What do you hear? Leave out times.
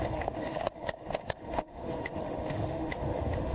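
Road bicycle on tarmac, heard from a camera on its handlebars: steady road and rolling noise with frequent small rattles and clicks from the bike.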